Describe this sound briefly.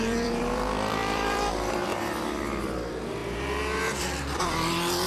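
Lamborghini Aventador's V12 engine revving as the car pulls away.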